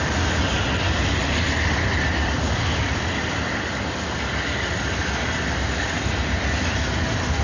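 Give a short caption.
Freight train's cars rolling steadily past: steel wheels rumbling and clacking over the rail joints.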